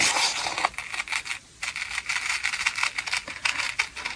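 Small scissors faintly snipping through paper, a quick run of little snips with the sheet rustling as it is turned, fussy-cutting closely around a printed image.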